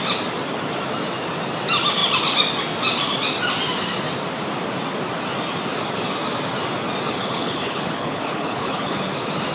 Little Island, Lord Howe Island - Providence Petrels
Mating season for the Providence Petrels on Mount Gower and Mount Lidgbird